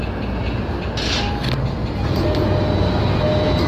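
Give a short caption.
Keihin-Tohoku Line E233-series electric train running along the track, heard from the driver's cab: a steady rumble with scattered clacks.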